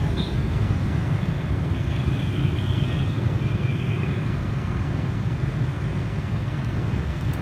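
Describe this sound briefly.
Dense street traffic, mostly motorbikes and scooters with cars, giving a steady engine and tyre rumble.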